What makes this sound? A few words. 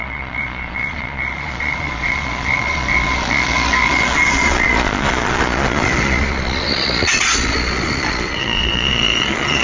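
passenger train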